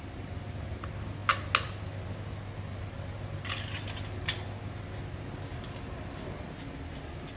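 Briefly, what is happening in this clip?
Clicks and ticks from handling a handheld wireless microphone as its body is opened and two AA batteries are fitted.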